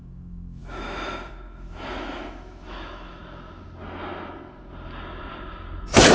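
A man breathing slowly and heavily, one breath about every second, while he aims a rifle. Near the end comes a sudden, very loud bang that dies away over most of a second.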